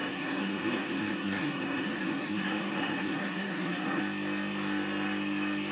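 Record Power WG200 wet stone sharpener running, its motor humming steadily with a faint regular pulse while a bevel-edged chisel is held against the turning water-fed stone to polish its face. The stone has just been dressed with the finer side, which takes the coarseness out and brings the noise right down.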